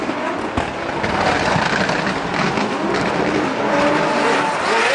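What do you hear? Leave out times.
Two Nissan GT-R R35 drift cars in a tandem drift: engines revving hard with rising and falling pitch over tyre squeal.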